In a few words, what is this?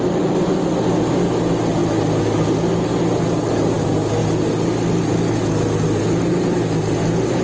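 engine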